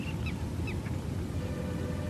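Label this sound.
bird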